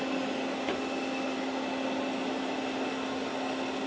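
Zaco V5x robot vacuum cleaner running on a tiled floor: a steady motor-and-suction noise with a held low hum, and a single click about a second in.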